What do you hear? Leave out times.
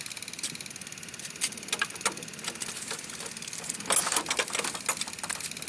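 A metal latch on a wooden garden gate being worked, giving scattered light clicks and knocks.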